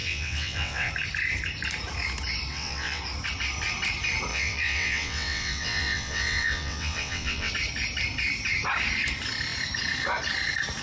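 Insects trilling steadily in the garden vegetation, a fast, even pulsing chorus, over a low rumble. A couple of short, sharp chirps stand out near the end.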